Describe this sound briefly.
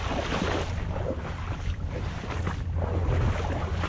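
Footsteps wading through shallow swamp water, sloshing and splashing irregularly with each stride.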